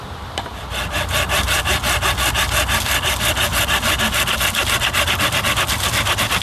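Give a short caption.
A small hand saw cutting through a fallen deadwood branch in quick back-and-forth strokes, in several bouts with short pauses between cuts.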